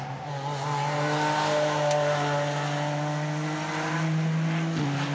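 Race car engine running loud at high, fairly steady revs as the car drives through the corner; the pitch climbs slightly, then breaks and drops a little at a gear change about four and a half seconds in.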